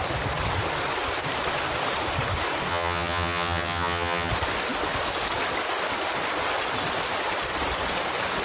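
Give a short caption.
Shallow river rippling over stones, a steady rush of running water, with a constant high-pitched insect buzz over it.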